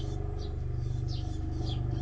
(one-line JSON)
{"title": "Chapel Fields, Helperthorpe, Malton, UK - helicopter fly past ...", "date": "2019-07-31 14:30:00", "description": "helicopter fly past ... lavalier mics in a mop bucket half filled with water ... bird calls ... house sparrow ... collared dove ...", "latitude": "54.12", "longitude": "-0.54", "altitude": "77", "timezone": "Europe/London"}